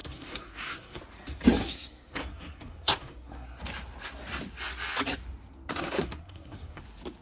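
Bricklayer's trowel scraping and slapping mortar along concrete blocks, with a few short knocks and scrapes among them over a steady low rumble.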